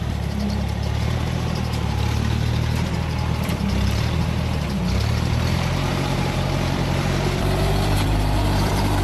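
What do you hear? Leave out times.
Farm machinery engines running steadily in a flooded rice field: a Kubota rice combine harvester and a small tracked carrier hauling sacks of harvested rice.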